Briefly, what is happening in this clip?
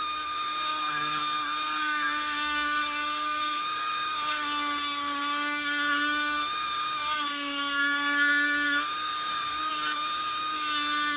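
Small handheld rotary tool spinning a pointed needle burr, carving fine detail into pine wood, with a faint, steady, high-pitched whine.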